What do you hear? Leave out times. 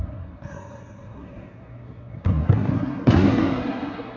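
Dodgeballs thrown and hitting the hardwood gym floor and players: about half a dozen separate thuds and bounces, echoing in the hall.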